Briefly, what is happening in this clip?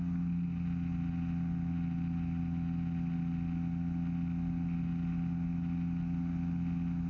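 Engine and pusher propeller of a weight-shift microlight trike running steadily in flight, a constant loud drone with a strong low hum.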